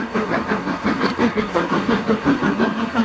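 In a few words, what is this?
steam locomotive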